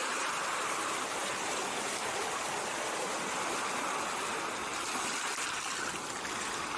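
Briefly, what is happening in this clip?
Recorded Atlantic Ocean surf washing ashore in a steady hiss.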